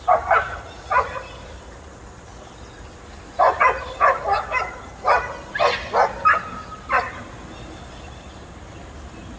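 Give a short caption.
Several dogs barking in rapid bursts of many short barks.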